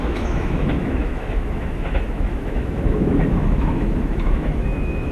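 JR East 209 series electric train running away along the track: a low, steady rumble with a few faint clicks.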